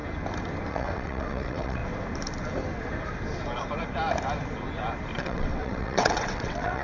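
Padel rally: a ball struck by padel rackets, a few sharp hits one to three seconds apart, the loudest about six seconds in. Under them is steady outdoor crowd background with some voices.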